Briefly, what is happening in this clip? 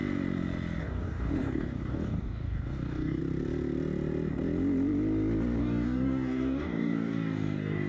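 Honda CRF250 four-stroke single-cylinder dirt bike engine under hard riding, its pitch rising and falling over and over as the rider accelerates, shifts and backs off for corners.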